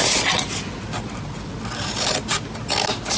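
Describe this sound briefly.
Scissors snipping through cardstock, in several short runs of snips with pauses between them.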